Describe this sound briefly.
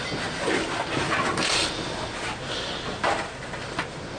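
Woven split-bamboo winnowing basket rustling and creaking as it is handled and turned, with scattered sharp clicks and knocks of the bamboo.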